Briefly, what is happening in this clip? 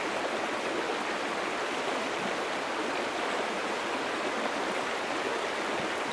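River water flowing steadily.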